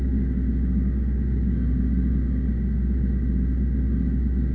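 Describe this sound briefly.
Ursus C-355 tractor's three-cylinder diesel engine running steadily under heavy load as it pulls a two-furrow plough through hard ground, heard from inside the cab.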